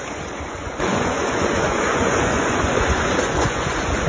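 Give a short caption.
Sea surf washing on a beach, with wind buffeting the microphone.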